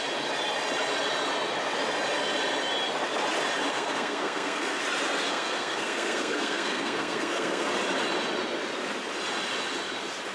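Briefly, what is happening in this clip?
Freight cars rolling past close by.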